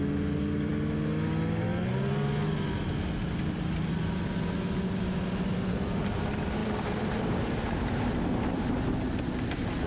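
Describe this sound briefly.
Snowmobile engine running under way over a constant rushing noise.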